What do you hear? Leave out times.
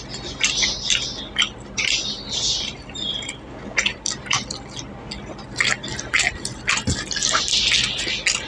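Fingers mixing and squishing rice with dal and vegetables, a run of short wet, sticky clicks and squelches, with chewing and mouth sounds.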